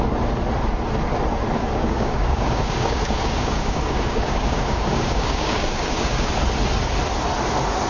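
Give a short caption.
Violent tornado winds buffeting the microphone.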